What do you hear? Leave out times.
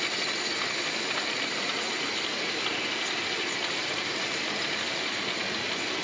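Hop-picking machine running.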